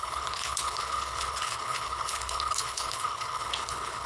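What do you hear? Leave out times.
Plastic and foil seasoning packets crinkling and crackling in the hands as they are torn open and squeezed out into a bowl of instant ramen, in irregular bursts of small crackles.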